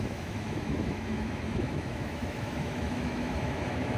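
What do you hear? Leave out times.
SRT high-speed train, a long set of two coupled trains, pulling away and gathering speed: a continuous rumble of wheels on rail with a steady whine.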